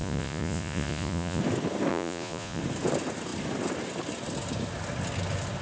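Kubota DC60 combine harvester running steadily under load as it drives forward cutting standing rice. Its diesel engine hums at a constant pitch under the noise of the machine.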